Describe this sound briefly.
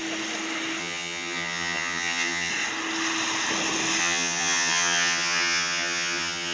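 Turkish Airlines Airbus A330 jet engines running as the airliner taxis and lines up on the runway.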